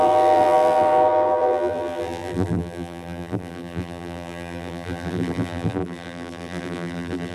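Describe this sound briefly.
GE C40-8 diesel-electric locomotive with its 16-cylinder engine running as it approaches with a freight train, a steady drone.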